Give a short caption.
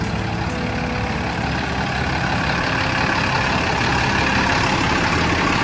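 Ram pickup truck engine running at low speed as the truck crawls over a wooden plank bridge.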